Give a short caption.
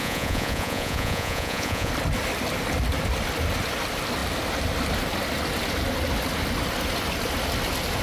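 Shallow stream running and trickling over stones, a steady rushing, with a few short low thumps now and then.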